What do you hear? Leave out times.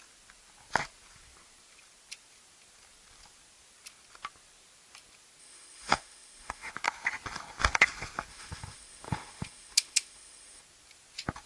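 Plastic Lego Technic parts of a built cargo plane model clicking and rattling as the model is handled and its red control levers are worked. The clicks come scattered.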